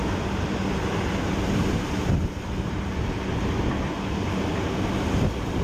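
Loud, steady rumble of sugar-factory machinery with a low, even hum underneath, dipping briefly about two and a half seconds in.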